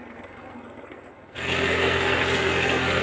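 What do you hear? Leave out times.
Diesel tractor engine hauling a loaded trolley.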